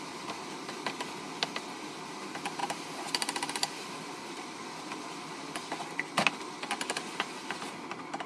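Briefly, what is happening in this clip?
Stir-frying water spinach in a non-stick wok: a wooden spatula clicks and scrapes against the pan over a steady sizzling hiss.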